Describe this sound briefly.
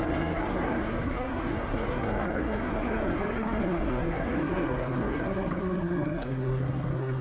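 Wind and road rush from a Lyric Graffiti e-bike on the move, with a steady whine from its drive whose pitch follows road speed.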